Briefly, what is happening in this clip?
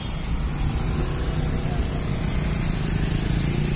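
Steady low rumble of a vehicle engine idling.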